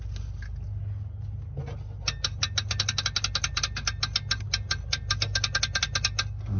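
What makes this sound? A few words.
clicking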